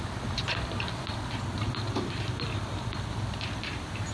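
Light, sharp taps, about one every two-thirds of a second and fading near the end, over a steady low hum on a tennis court.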